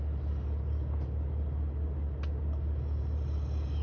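Steady low rumble of a vehicle heard from inside its cabin, with one faint click about two and a half seconds in.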